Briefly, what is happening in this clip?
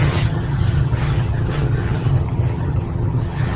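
Steady low background hum with faint rustling handling noise as the camera is carried along the side of the truck.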